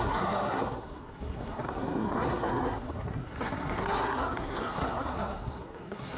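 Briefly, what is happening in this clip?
Skis carving down a snow slope.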